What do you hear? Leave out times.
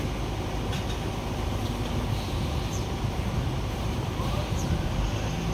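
Heavy truck's diesel engine running steadily.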